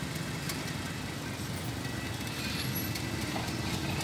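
Freight train rolling slowly past with a steady low rumble and scattered clicks, mixed with motorbike engines idling.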